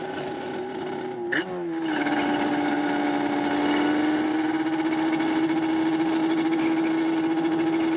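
Yamaha Banshee's 421cc two-stroke twin engine running at high revs. About one and a half seconds in, the pitch dips sharply and settles lower, then holds and climbs slowly.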